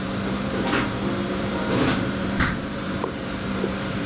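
A steady low hum with a few faint, light clicks and knocks, like chopsticks and a ceramic dish being handled.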